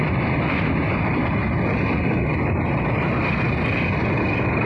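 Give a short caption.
Steady, loud running noise of a vehicle cruising on a highway: engine, tyres and rushing air blend into an even din with no change in speed.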